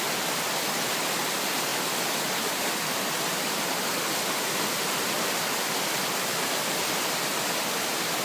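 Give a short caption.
Spring-fed mountain waterfall tumbling over mossy rocks: a steady, even rush of white water.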